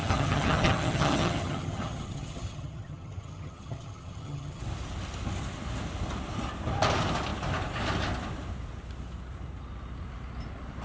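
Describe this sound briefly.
Heavy earthmoving machinery running steadily, with three louder, noisy surges.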